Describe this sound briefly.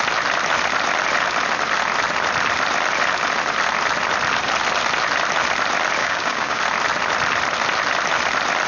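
A large crowd applauding, a dense, steady clapping that holds at an even level throughout.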